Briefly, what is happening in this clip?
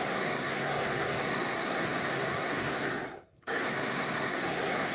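Russell Hobbs electric mini chopper running at full speed, its blades grinding leftover granola, nuts and seeds into a fine powder.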